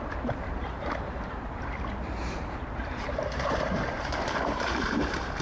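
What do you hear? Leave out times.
Dog wading and splashing in shallow river water at the bank.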